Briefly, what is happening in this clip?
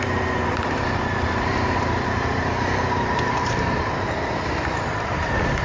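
Motorcycle engines running at idle, heard through a microphone inside the rider's helmet, with a steady whine running over the low rumble.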